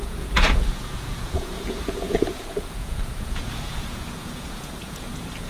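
A front door shutting with a single loud thud about half a second in, followed by scattered footsteps and a steady low rumble of wind on the microphone.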